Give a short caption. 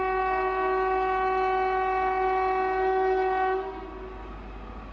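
Locomotive air horn sounding two long blasts.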